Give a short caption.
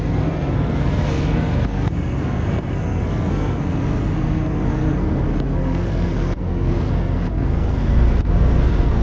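Steady rumble of a vehicle driving along a rough road, with wind rushing over the microphone.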